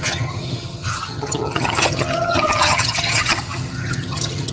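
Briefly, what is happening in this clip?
Plain water scooped from a plastic bucket and splashed onto a solar panel.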